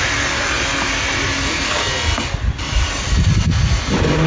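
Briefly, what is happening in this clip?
Construction-site background noise.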